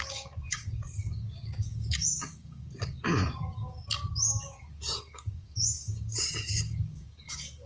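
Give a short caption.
Close-up eating sounds: chewing, lip smacks and chopstick clicks.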